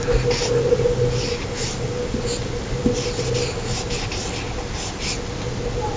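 Felt-tip marker writing on a whiteboard: faint, short squeaky strokes, one after another, as letters are written.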